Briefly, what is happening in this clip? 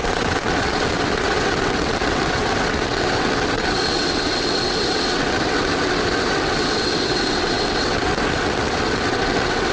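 Steady rushing engine noise of an RC jet model in flight.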